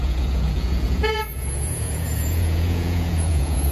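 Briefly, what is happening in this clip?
Mack MR garbage truck's diesel engine idling.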